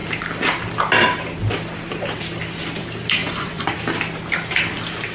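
Close-miked eating sounds: chewing and mouth noises with scattered light clicks of a fork against food and plate, the sharpest click about half a second in.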